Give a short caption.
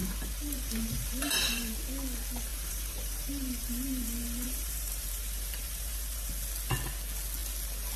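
Chicken and pork skewers sizzling steadily on an electric grill plate with a central hotpot well, with occasional clicks of utensils against the pan.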